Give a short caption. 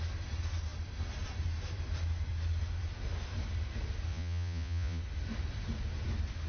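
Coal train's steel hopper cars rolling past at steady speed: a continuous deep rumble of wheels on rail, with scattered clacks over the rail joints.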